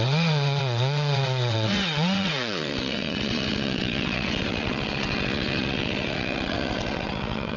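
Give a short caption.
A large two-stroke chainsaw, the Husqvarna 3120, cutting a scarf into a mountain ash trunk.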